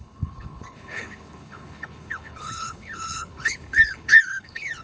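Cavalier King Charles Spaniel puppy whining: a run of about ten short, high-pitched whimpers starting about two seconds in, several falling in pitch.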